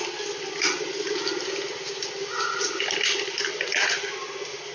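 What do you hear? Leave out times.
A macaque eating.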